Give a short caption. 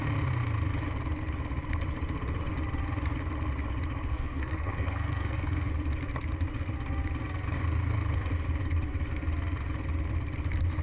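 Motorcycle engine running while riding, heard from the bike itself over rushing wind.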